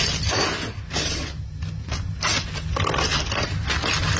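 Plastic packaging bag holding frost plugs crinkling in irregular bursts as hands handle and open it, over a low steady hum.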